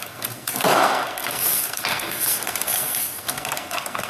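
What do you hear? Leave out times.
Plastic door trim panel being worked onto a car's rear door: a run of light clicks and taps.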